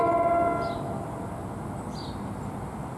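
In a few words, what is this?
train horn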